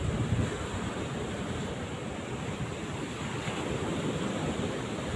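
Rough surf breaking and washing up a sandy beach, a steady rush of churning waves, with gusty wind buffeting the microphone.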